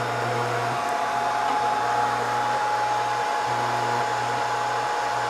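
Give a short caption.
Hot-air blowers of a Scotle IR360 BGA rework station running steadily through a reflow profile: a constant blowing rush with a steady whine.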